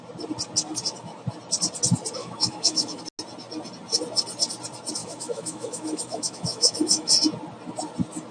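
Marker scratching across sketch-pad paper in many quick, short strokes, as lines are drawn and shaded. The sound cuts out for an instant about a third of the way through.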